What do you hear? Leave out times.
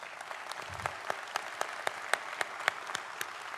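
Audience applauding.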